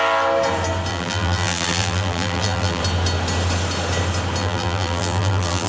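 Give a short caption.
EMD diesel freight locomotives (SD40-2s and a GP38-2) running past with a steady low engine drone.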